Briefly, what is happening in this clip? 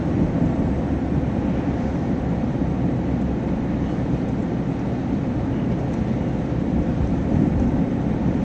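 Steady low road and engine rumble heard from inside a moving car's cabin.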